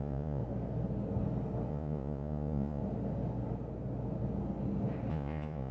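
Steady low indoor hum, with a couple of sharp knocks just after five and a half seconds in.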